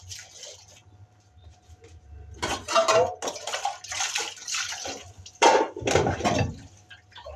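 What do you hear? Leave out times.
Dishes being washed by hand at a sink: water splashing and running.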